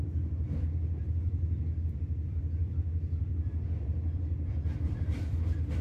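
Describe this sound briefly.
Steady low rumble of a passenger train coach running at speed, heard from inside the carriage.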